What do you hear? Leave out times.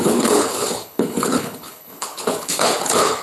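Kitchen knife slitting the packing tape on a cardboard box: scraping and tearing of tape and cardboard in two long strokes.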